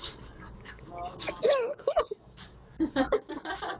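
People's voices, with one high voice gliding up and down in pitch about halfway through, the loudest moment.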